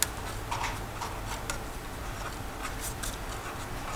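Pen writing on paper: short, faint, irregular scratches of the pen strokes over a low steady hum.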